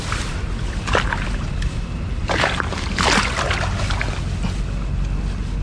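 Water splashing and sloshing in several short bursts, the biggest cluster near the middle, over a steady low rumble.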